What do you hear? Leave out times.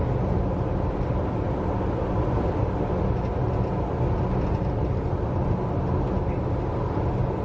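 Steady road noise inside a moving car: tyre rumble and engine drone at cruising speed on the highway.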